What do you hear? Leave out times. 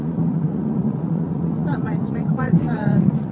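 Steady low rumble of a car's engine and tyres on the road, heard from inside the moving car, with brief faint snatches of voice now and then.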